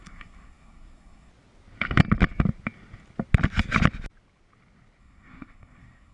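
A close, loud cluster of knocks and scrapes of gear being handled on a paddleboard, lasting about two seconds and stopping abruptly about two-thirds of the way in.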